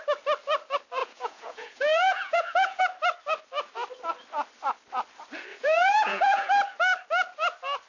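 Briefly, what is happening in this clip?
A person laughing hard on a 1942 home-recorded acetate disc, high-pitched giggling in four long bouts of rapid 'ha-ha' pulses. The recording is thin.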